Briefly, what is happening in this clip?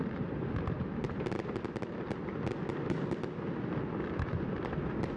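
Aerial fireworks display: dense, rapid crackling and popping from crackle-effect shells, with many sharp reports following close on one another.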